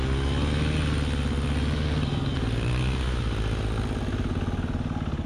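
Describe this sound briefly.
Dirt bike engine running under steady throttle on a snowy climb.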